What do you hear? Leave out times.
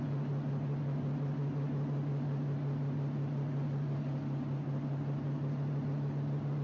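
Steady low hum of ship machinery, with one strong deep tone.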